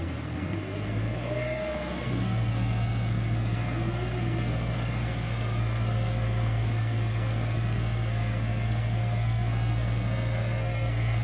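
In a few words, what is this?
telehandler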